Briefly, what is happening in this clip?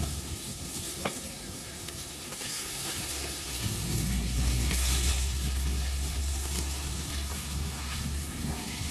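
Meat sizzling on a kettle grill's wire grate: a steady hiss.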